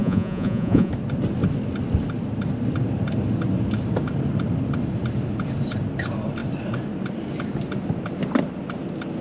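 Car's turn indicator ticking steadily, about three ticks a second, over the low hum of the engine and tyres inside the cabin.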